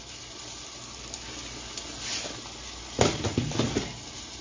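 A spice shaker is shaken over a cast-iron skillet, giving faint light ticks. About three seconds in comes a short, louder burst of knocking and rattling.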